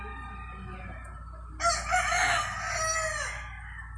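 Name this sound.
rooster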